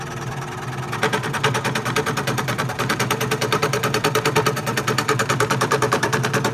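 Scroll saw running, its blade cutting through a pine board. A steady motor hum at first; from about one and a half seconds in, the blade's strokes through the wood come as a fast, even chatter.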